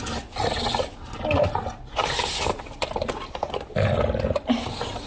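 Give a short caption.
English bulldog growling and grunting as it gnaws on the nose of a skateboard, in a string of irregular rough bursts.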